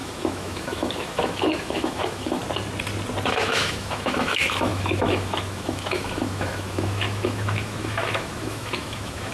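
Close-miked chewing of sushi rolls: wet mouth smacks and small clicks, with louder bites about three and a half and four and a half seconds in.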